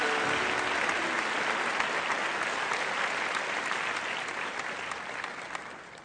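Applause from a crowd of many hands clapping, fading out over the last two seconds.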